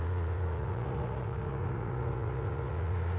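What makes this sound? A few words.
paramotor engine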